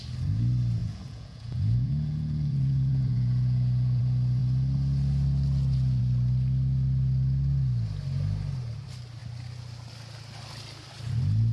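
Suzuki Jimny JB43's engine revving as it crawls through a deep muddy puddle: a couple of short blips, then revs held high for about six seconds, a drop, and another rise near the end. Muddy water sloshing and splashing around the tyres.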